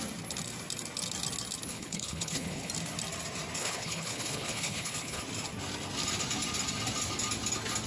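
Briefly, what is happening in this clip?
Metal medals clinking and clattering in a coin-pusher medal game, a continuous patter of small clicks over the machine's mechanical rattle.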